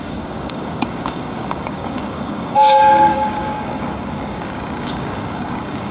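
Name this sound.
train horn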